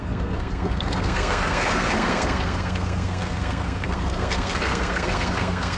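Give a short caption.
Low, steady drone of large ships' engines with a rushing hiss of moving water over it.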